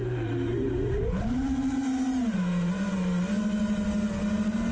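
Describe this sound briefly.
FPV quadcopter's brushless motors and propellers whining, the pitch rising and falling with the throttle.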